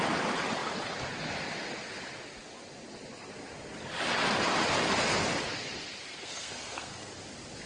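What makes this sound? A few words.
sea waves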